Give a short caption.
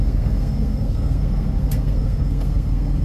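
Steady rumble of a vehicle's engine and tyres, heard from inside the cab while driving on a snow-covered road. A faint high whine runs along steadily underneath.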